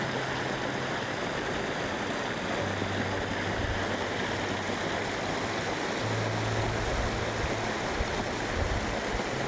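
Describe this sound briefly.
Small mountain stream rushing over boulders: a steady, even rush of water.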